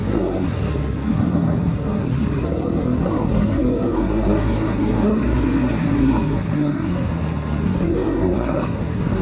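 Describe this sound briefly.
Enduro dirt bike engine under way on a rough trail, the revs climbing and dropping again and again as the throttle is worked.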